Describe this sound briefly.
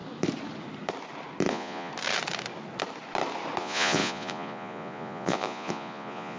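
Consumer firework cake firing shot after shot: shells hiss up and burst with sharp bangs and pops, about twenty in all.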